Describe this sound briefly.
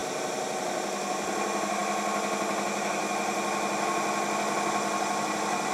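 Vevor 1x30 belt grinder grinding a piece of steel: the abrasive belt hisses against the metal over the steady hum of the running machine.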